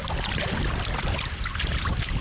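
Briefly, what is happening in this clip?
Wind rumbling on the microphone over water splashing and lapping around a canoe being paddled, with many small irregular splashes and ticks.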